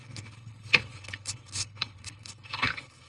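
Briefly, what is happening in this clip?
Post-hole digger's blades driven again and again into dry, grassy soil to dig a planting hole.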